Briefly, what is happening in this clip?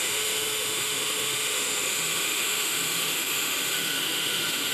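Milkonn electric cream separator running steadily, its motor and spinning bowl making a constant mechanical hum and whine while it separates warmed milk into cream and skim milk.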